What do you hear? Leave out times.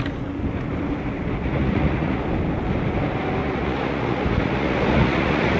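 Wind buffeting the microphone while riding a bicycle at speed, a steady rushing noise that grows gradually louder.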